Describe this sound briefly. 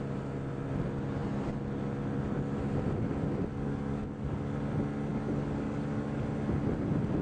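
Motorcycle engine running at a steady cruise with wind rushing past the helmet.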